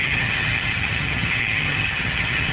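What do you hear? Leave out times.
Wind noise from the airflow over the camera microphone of a paraglider in flight.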